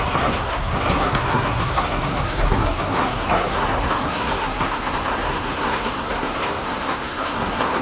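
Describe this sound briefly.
Steady rain falling.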